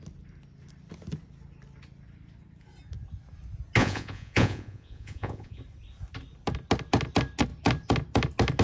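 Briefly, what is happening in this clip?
Broad kitchen knife chopping garlic on a wooden cutting board: two heavy knocks.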